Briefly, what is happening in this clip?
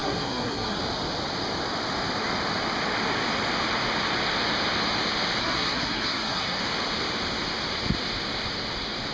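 Atlantic surf breaking and washing up a sandy beach: a steady rush of waves and foam.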